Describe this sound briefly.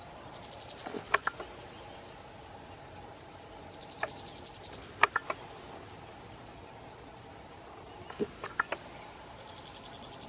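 Insects buzzing in pulsing trains over a steady background hush.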